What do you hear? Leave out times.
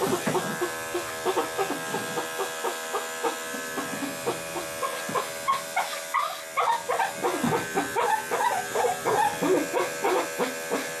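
Small electric dog clipper running with a steady high-speed hum while trimming around a dog's feet.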